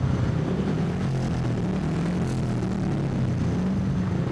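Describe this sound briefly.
Speedway bikes' single-cylinder methanol engines running, their pitch rising and falling as the throttles are blipped.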